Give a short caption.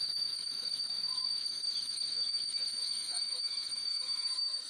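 A freight train of covered sliding-wall wagons rolling past at close range, with a steady high-pitched squeal over the rumble of the wheels.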